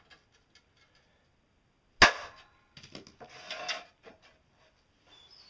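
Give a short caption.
Steel parts clanking against each other and a steel workbench as a homemade differential assembly is handled and fitted.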